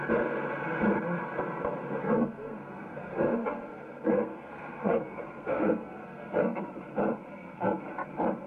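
Steam locomotive exhaust chuffing over a hiss of steam. The beats come about once a second and quicken to roughly one and a half a second as the engine gets under way. It is a thin, old recording with no bass.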